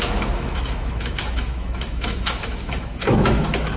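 Scattered light clicks and rattles of a car's engine-compartment grille being handled and its bolt screwed back in by hand, with one louder knock about two and a half seconds in.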